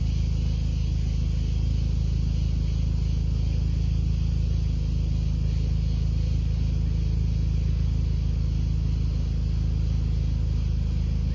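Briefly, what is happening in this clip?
A vehicle's engine running steadily.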